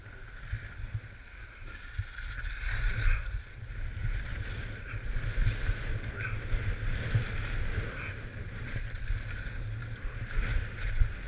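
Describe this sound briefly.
Wind buffeting the microphone of a moving downhill camera, with the hiss and intermittent scraping of edges carving over packed snow.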